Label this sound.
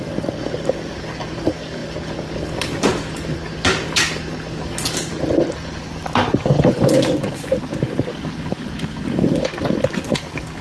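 boiling soup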